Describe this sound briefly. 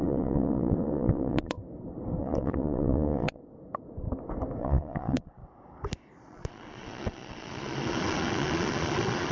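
Water sloshing and splashing at a waterproof camera held at the surface, turning to muffled rushing with the high end gone while the microphone is under water.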